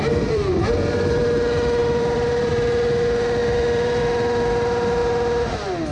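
Motorcycle engine revved in quick blips, then held at one steady high pitch for about five seconds before the revs fall away near the end.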